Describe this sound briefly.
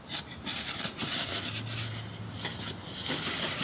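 Cardboard light bulb box being opened by hand: faint papery rustling and crisp little clicks as the flaps and inner sleeve are pulled open.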